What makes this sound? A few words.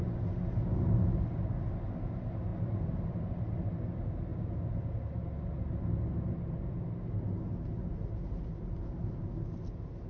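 car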